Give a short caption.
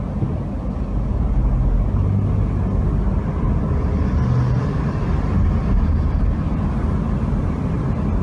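Car driving slowly on city streets.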